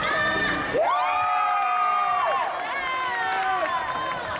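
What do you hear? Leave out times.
A basketball bounces on a hardwood gym floor during play, amid constant overlapping chatter and shouts from players and spectators.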